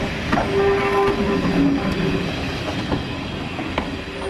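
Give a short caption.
Passenger coaches rolling past close by: a steady rumble of wheels with the clickety-clack of rail joints.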